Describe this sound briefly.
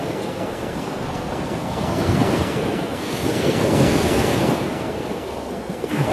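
Ocean surf: waves breaking and washing up the beach one after another.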